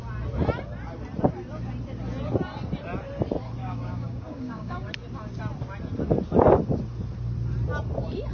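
A tour boat's engine running with a steady low hum beneath people chatting on deck, with one voice louder near the end.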